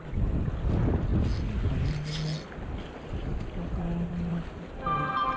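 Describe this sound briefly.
River current rushing past.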